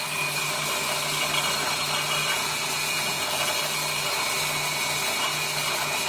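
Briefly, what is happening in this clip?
Drill press running, its cutter milling a bite pocket into a metal saxophone mouthpiece as the table is swept by hand.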